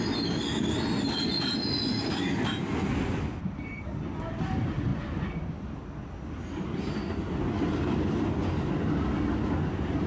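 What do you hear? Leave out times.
R46 subway train pulling into the station past the platform, its wheels rumbling and clattering over the rail joints.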